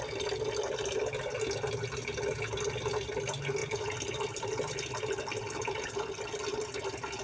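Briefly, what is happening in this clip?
Tap water running in a steady stream into a metal pot of uncooked rice, filling it as the rice is washed.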